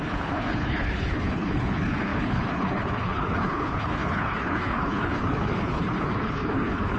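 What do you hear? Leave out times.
Boeing 787 Dreamliner's GE GEnx turbofan engines at takeoff thrust during its takeoff roll: loud, steady jet noise.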